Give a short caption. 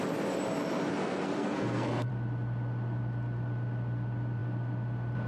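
500 series Shinkansen train running in along the platform with a loud steady rush and a constant tone.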